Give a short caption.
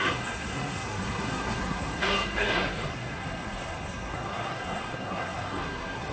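Vehicle horn honking over steady road-traffic noise.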